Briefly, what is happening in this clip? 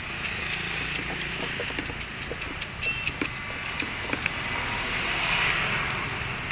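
Steady road traffic, with vehicles swelling past a few times, and light clicks and knocks from a knife cutting crystal guava.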